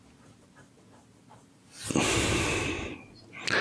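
About halfway in, a man breathes out audibly in one long sigh lasting about a second. A short click follows near the end.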